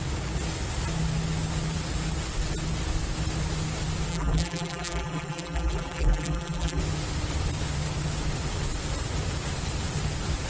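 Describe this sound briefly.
Small creek waterfall pouring over rocks into a pool: a steady rush of falling water.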